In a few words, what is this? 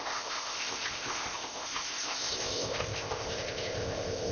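compressed air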